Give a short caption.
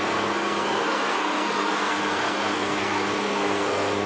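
A Pacer diesel railbus comes past the platform, its wheel and track noise building to a peak.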